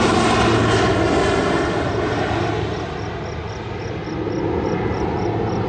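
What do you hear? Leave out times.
Low-flying single-engine crop-spraying plane flying over.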